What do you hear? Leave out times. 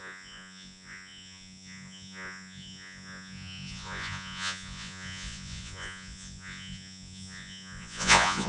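Rustling of wet bamboo leaves and small splashes and knocks as hands feel through a shallow rocky stream for frogs at night. Behind it is a steady, faintly pulsing chorus of night insects and frogs.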